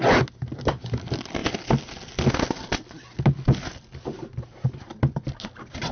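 Plastic shrink wrap crinkling and scraping as a sealed trading-card box is handled and unwrapped, in irregular crackles and scrapes with a few sharp knocks of the cardboard box.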